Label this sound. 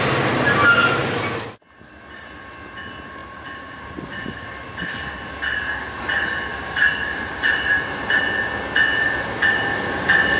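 train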